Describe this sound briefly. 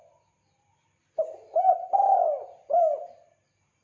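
Spotted dove cooing.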